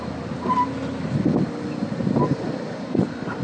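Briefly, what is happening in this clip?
Coin-operated kiddie ride car running: a steady motor hum.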